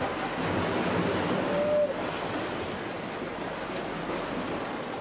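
Steady rush of sea water and waves with wind buffeting the microphone, swelling slightly about two seconds in.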